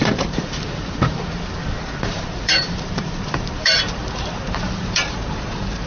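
A metal spatula clinks and taps against a flat steel griddle, about ten sharp knocks spread out irregularly, the loudest about two and a half seconds in. Underneath is a faint, steady sizzle of food frying on the hot plate.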